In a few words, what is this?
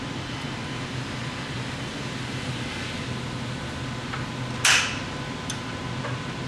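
knocks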